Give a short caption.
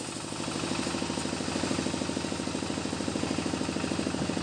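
Engine-driven, locally built circular saw ripping a small mahogany log: the engine runs steadily throughout, and the blade's high cutting sound rises and falls away several times as each pass goes through the wood.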